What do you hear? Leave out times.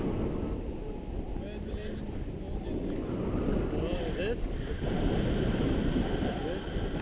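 Airflow buffeting the camera's microphone during a tandem paraglider flight: a heavy, low rumble that surges and eases.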